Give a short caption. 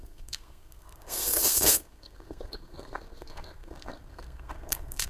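Slurping fried instant noodles off chopsticks, two long slurps.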